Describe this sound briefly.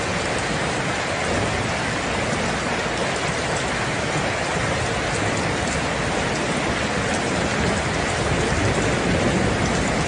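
Heavy rain falling steadily, with rolling thunder.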